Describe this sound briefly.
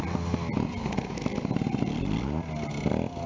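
Vintage trials motorcycle engine revving in short bursts, its pitch rising and falling over and over as the throttle is worked through a slow, steep off-road section.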